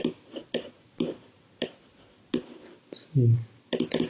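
Computer mouse clicking: about half a dozen sharp single clicks, spaced roughly half a second apart. A short low voiced sound comes shortly before the end.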